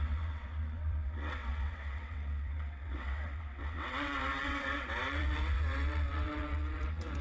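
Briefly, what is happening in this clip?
Truck engine running as the truck drives a dirt trail, heard from a camera on its hood under a heavy steady low rumble.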